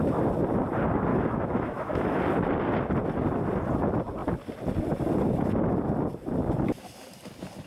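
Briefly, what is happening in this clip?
Wind buffeting and trail rumble on a helmet-camera microphone as a mountain bike rolls down forest singletrack.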